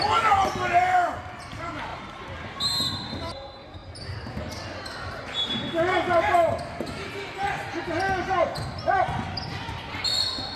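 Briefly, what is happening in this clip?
A basketball bouncing on a hardwood gym court during live play, with players and spectators calling out across a large, reverberant gym.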